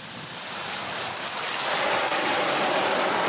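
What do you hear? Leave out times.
Ocean surf breaking and washing up over a coarse sand beach, a steady rush of foaming water.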